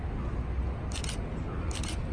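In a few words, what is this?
clicks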